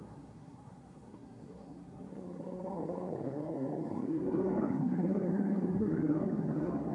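North American SNJ (T-6 Texan) trainer's Pratt & Whitney R-1340 radial engine and propeller droning in aerobatic flight. It fades briefly about half a second in, then swells steadily louder from about two and a half seconds in.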